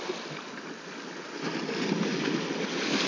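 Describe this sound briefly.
Sea waves breaking and washing up a shingle beach.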